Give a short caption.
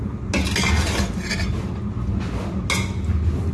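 Metal spoon scraping through cooked rice and knocking against a steel cooking pot as biryani is mixed.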